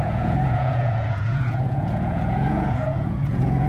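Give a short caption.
Drift car driven hard: engine running at high revs with tyres skidding and squealing through sustained drifts, the sound dipping briefly a few times.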